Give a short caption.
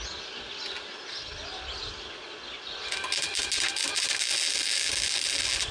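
Titanium Easy-Flux 125 flux-core wire-feed welder arc crackling in about seven short welds.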